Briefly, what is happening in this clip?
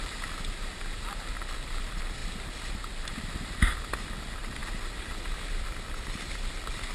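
Skis sliding over packed snow, a faint steady scraping noise with a low rumble of wind on the camera microphone.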